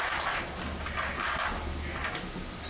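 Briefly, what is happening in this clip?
Two fancy rats scuffling during a dominance fight.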